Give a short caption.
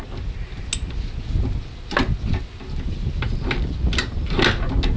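Ratchet spanner clicking in short, irregular runs as the bolts of a newly fitted clutch hydraulic cylinder are tightened.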